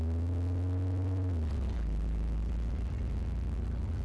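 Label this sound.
bus engine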